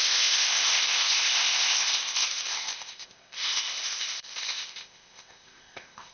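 Water snails in their shells poured from a steel plate into a hot metal wok, the shells clattering and rattling against the pan. It comes in two pours: a long one of about three seconds, then a shorter one after a brief pause, followed by a few light clinks.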